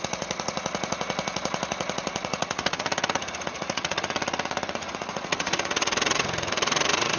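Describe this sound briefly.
Briggs & Stratton 14 hp V-twin running through open side pipes with a rapid, choppy exhaust beat, on stale gas from the season before.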